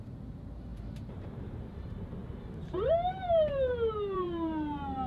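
A siren winds up sharply about halfway through and then slowly winds down in pitch, over a low rumble of street traffic.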